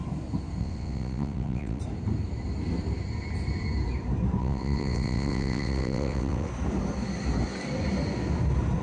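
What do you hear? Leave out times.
Hong Kong Light Rail car rumbling along curved track, its wheels squealing in high, on-and-off tones.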